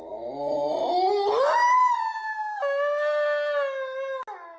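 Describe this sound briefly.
Husky howling.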